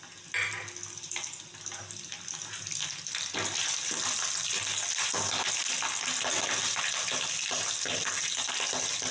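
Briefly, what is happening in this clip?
Peanuts, roasted gram and garlic frying in hot oil in an aluminium kadai.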